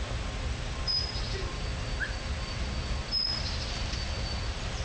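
Thin, high-pitched bird calls: a short one about a second in and another around three and a half seconds that is drawn out for over a second. Underneath is a quiet low rumble.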